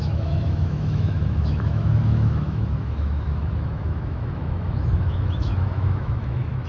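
Steady low outdoor rumble, with a few faint clicks and ticks.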